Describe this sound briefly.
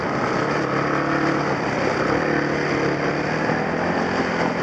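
Dirt bike engine running steadily at trail speed, its pitch rising and falling a little with the throttle, heard through a helmet-mounted camera.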